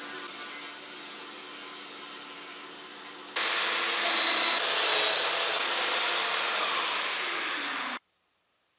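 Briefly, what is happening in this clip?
A Makita sliding mitre saw runs and cuts a wooden block.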